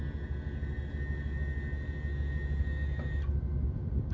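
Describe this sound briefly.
Wire feed motor of a Titanium Easy Flux 125 flux-core welder, run with the cold wire feed button to push .035 wire up through the gun lead.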